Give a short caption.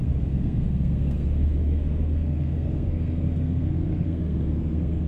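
Inside a van's cab at road speed: a steady low engine drone with road and tyre rumble.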